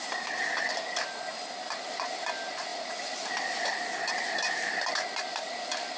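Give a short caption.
Metal wok ladle scraping and clanking irregularly against a carbon-steel wok while flat rice noodles and bean sprouts are stir-fried.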